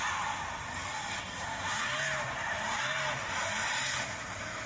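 A car's tyres spinning on an icy hill while the engine revs up and down in repeated surges, about once a second: the wheels are losing grip on the ice as the car struggles uphill.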